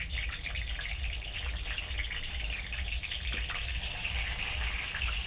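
Stuffed brinjals sizzling and crackling in very hot oil in a kadhai as they are put in one by one. The steady frying crackle grows a little louder about four and a half seconds in.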